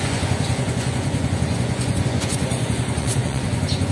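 Small motorcycle engine idling steadily, with the steady hiss of rain behind it.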